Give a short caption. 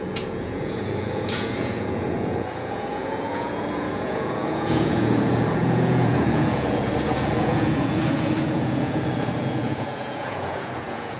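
Mercedes-Benz O 530 Citaro city bus heard from inside the passenger cabin: the engine runs steadily under scattered clicks and rattles.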